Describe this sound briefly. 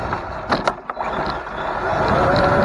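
Traxxas TRX-4 Sport RC truck running on a Spektrum motor and ESC from a 3S battery.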